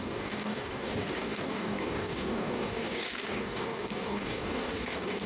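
Honeybees buzzing steadily around an open nucleus hive during a frame-by-frame inspection, with a few light clicks scattered through.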